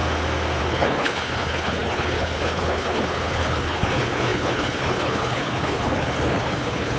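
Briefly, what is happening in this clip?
Steady, loud machinery din on a Herrenknecht tunnel boring machine's backup gantry: a deep hum with several steady tones over a hiss of ventilation and electrical equipment.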